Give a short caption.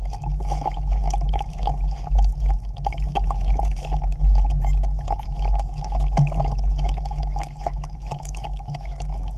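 Lake water sloshing and splashing over the deck and against the hull of a small Sabot sailboat that is swamped, with many small irregular splashes over a steady low wind rumble.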